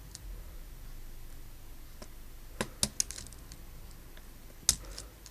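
Small screwdriver tip clicking against the metal backplate and a plastic key clip of a Dell D600 laptop keyboard while prying the clip out: a few separate sharp clicks, a cluster around the middle and one more near the end.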